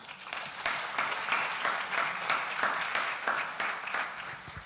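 Audience applauding after a speech, a dense patter of many hands clapping that begins right away and dies down near the end.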